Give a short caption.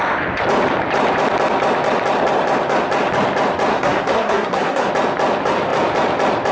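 Sustained automatic gunfire: rapid shots in long bursts.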